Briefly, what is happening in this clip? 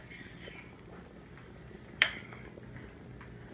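A metal spoon clinking against a bowl as a toddler scoops mush.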